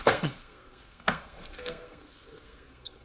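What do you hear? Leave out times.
A stack of glossy Panini Prizm football cards being flipped through by hand, the stiff cards rubbing and sliding against each other.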